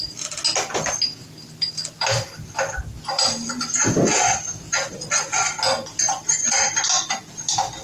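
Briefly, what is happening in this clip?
Irregular small clicks and clinks of glass light shades being handled and fitted onto a ceiling fan's light kit, with a faint steady hum underneath.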